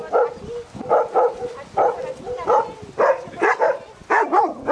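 Several dogs barking, short barks coming a few times a second.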